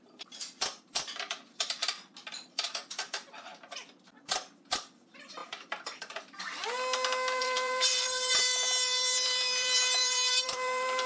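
Wooden knocks and taps as a hammer and a pneumatic brad nailer fasten the corners of a pine frame, a few of them heavier. About six and a half seconds in, a steady pitched hum starts with a brief rise in pitch, the air compressor feeding the nailer starting up, with a few more clicks over it.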